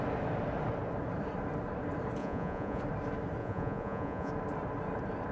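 Steady running noise inside the cabin of a KTX-Sancheon high-speed train travelling at about 300 km/h, with a faint steady hum through it.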